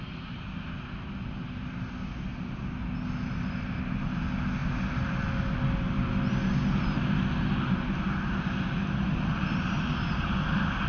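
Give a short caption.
Jet engines of a Boeing 757 airliner running at taxi power as it taxis past, a steady engine noise that grows gradually louder.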